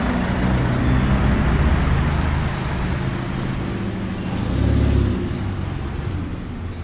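Motor vehicle engine running and passing, fading as it moves away, with a brief swell about four and a half seconds in.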